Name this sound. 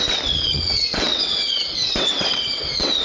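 firework cake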